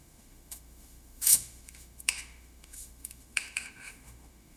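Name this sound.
security tag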